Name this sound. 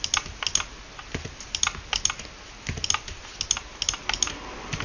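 computer keyboard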